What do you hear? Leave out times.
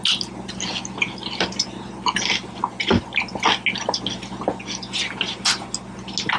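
A person chewing and biting food close to the microphone: soft wet smacks and clicks at irregular intervals.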